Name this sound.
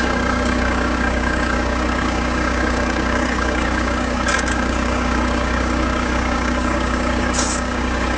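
air compressor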